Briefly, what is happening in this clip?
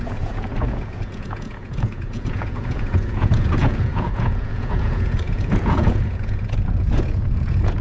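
Mountain bike riding over rough ground.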